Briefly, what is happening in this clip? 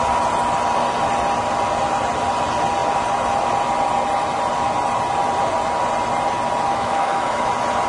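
Handheld hair dryer running steadily, blowing air with a steady whine over the noise of the airflow.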